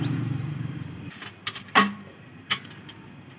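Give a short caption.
Cordless drill-driver running in about five short bursts, driving screws to fasten metal brackets onto horn loudspeaker stems. Sharp metal clicks and knocks of the parts come between the bursts.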